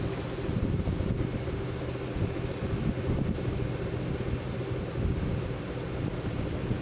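Steady hum and rush of air from a large industrial fan running.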